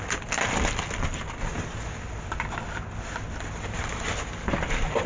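Rustling and crackling of bubble wrap and plastic packaging being handled, with a few sharper crackles about half a second in and near the end.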